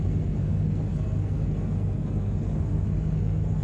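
Heavy truck's diesel engine droning steadily, heard from inside the cab while cruising, with road noise.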